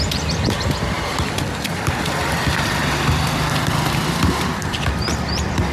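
Football being juggled: regular dull thuds of the ball struck off the foot and knee, about two touches a second.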